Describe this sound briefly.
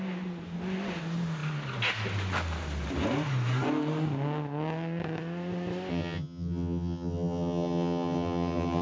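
Opel Kadett GSi rally car's four-cylinder engine being driven hard, its note climbing with the revs and falling sharply at each gear change.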